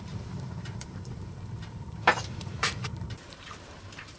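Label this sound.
tableware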